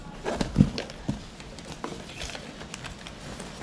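Handling of plastic packaging on a foam box insert as plastic straps are pulled off: crinkling with scattered light clicks and taps, the strongest knock about a second in.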